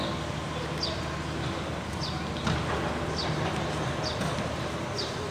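Street ambience: a steady low hum of traffic, with a small bird giving short falling chirps about once a second. A single sharp knock sounds about two and a half seconds in.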